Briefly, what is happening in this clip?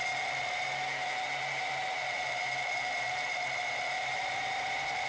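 Yizhan Tarantula X6 quadcopter's four motors and propellers in flight, a loud, steady high whine with little change in pitch, heard close up from the camera mounted on the drone.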